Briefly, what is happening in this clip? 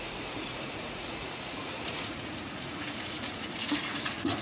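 Steady flowing water.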